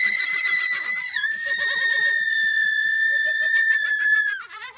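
A young woman's long, high-pitched scream, held for about four and a half seconds with a slight drop in pitch about one and a half seconds in, in fright at a turtle on her chest. Laughter runs underneath.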